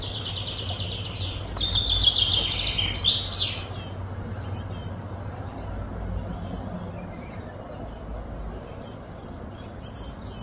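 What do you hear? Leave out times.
Small birds chirping and calling over a steady low background hum.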